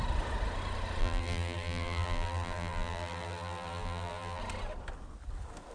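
Triumph Tiger 800's three-cylinder engine running steadily with road noise as the motorcycle rides along a dirt track, quietening about four and a half seconds in.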